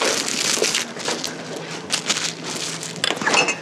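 Plastic wrap crinkling on a wrapped cheesecake as it is handled and carried, with a few light clinks.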